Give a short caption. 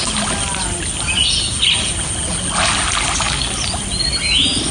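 Water dripping and splashing back into the pond from a large bamboo-framed lift net as it is hoisted, in several swells of hiss.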